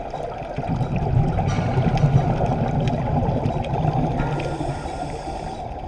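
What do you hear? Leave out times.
Scuba diver breathing through a regulator underwater.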